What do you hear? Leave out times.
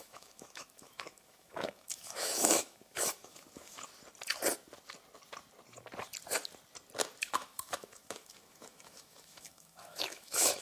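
A person biting and chewing close to the microphone while eating stewed lamb pulled off the bone by hand.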